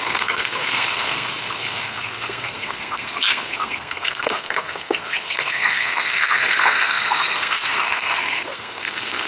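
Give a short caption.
A large pot of broth at a rolling boil, bubbling and hissing, while domestic fowl call.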